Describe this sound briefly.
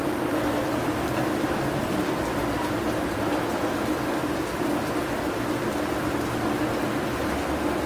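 Heavy rain falling steadily, a dense hiss of drops on wet ground, with a steady low hum underneath.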